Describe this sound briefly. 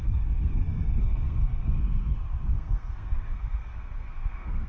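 A steam locomotive hauling a rake of coaches runs along the line some way off. Wind buffets the microphone throughout in loud, irregular low gusts that largely cover the train.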